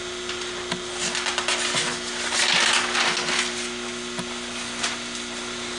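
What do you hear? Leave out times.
Newspaper pages rustling and being turned in several brief bursts, over a steady low hum.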